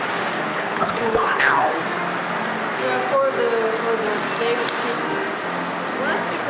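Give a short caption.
Voices over restaurant background noise, with paper sleeves and plastic cutlery wrappers being torn open and crinkled, a few short crackles standing out.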